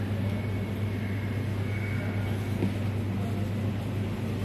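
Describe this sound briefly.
Steady low machine hum from kitchen equipment.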